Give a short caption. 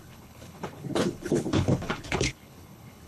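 A cat meowing behind a closed door.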